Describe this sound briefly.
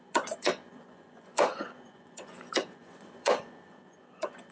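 Hand work on a motorcycle's rear brake while it is bled.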